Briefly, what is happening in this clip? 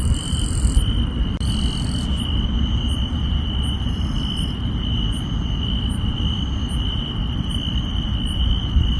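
Crickets and other night grass insects chirping: a steady pulsing trill at one pitch.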